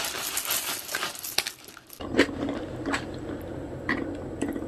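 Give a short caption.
A spoon stirring frozen blueberries and granola into yogurt in a glass dessert cup.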